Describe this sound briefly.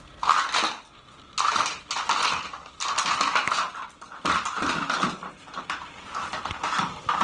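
Hard plastic pieces of a dog treat puzzle clattering and knocking in quick irregular runs as a dog noses and paws at the lids and lift-out cones, mixed with crunching.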